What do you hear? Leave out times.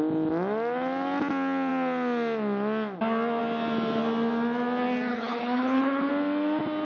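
Yamaha MT-09 three-cylinder engine through an aftermarket exhaust without its dB killer, revving hard under riding.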